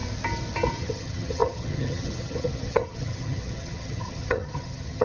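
Chopped onion, garlic, ginger and chilies sizzling in oil in a stainless steel pot while a wooden spoon stirs them, scraping with short ringing notes near the start and knocking sharply against the pot about four times.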